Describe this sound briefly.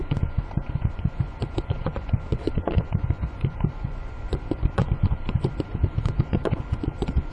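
Computer keyboard being typed on.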